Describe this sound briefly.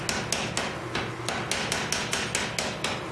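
Power hammer pounding a white-hot Damascus billet in runs of rapid, even blows, setting the first forge weld.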